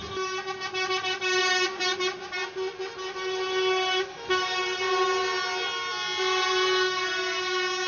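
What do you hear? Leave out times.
Truck air horns sounding almost continuously as a convoy of trucks sets off, one held tone with overtones over the running of the engines.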